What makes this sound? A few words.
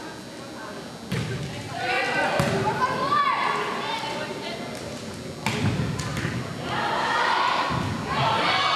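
volleyball game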